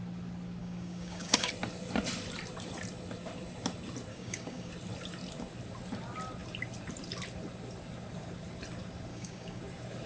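Wet raw shrimp being handled in a perforated aluminium scoop: water dripping and trickling with many small irregular clicks and taps.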